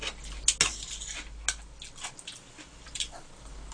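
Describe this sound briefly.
Metal chopsticks and a spoon clicking and scraping against a bowl of beef seaweed soup while eating, in many short irregular clicks over a low steady hum.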